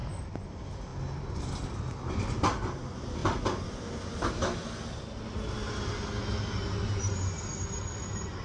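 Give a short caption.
Rail train running through a station with a steady rumble.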